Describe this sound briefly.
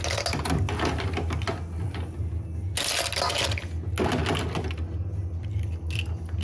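Hard objects clattering and clinking in a run of sharp clicks, with a few louder rattling spells, over a low steady hum.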